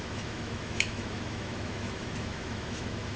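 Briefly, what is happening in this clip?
Large tailor's shears cutting through suit-trouser cloth on a table: faint, spaced snips.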